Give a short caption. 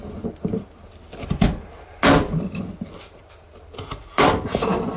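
Kitchen knife cutting through firm kabocha squash wedges on a plastic cutting board.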